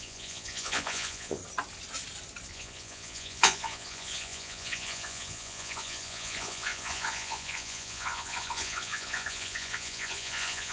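Chicken pieces frying in hot oil: a faint, steady sizzle with scattered crackles, and one sharp click about three and a half seconds in.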